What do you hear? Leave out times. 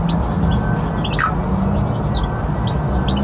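Gamefowl hen and her chicks: short, scattered clucks and peeps over a low steady background.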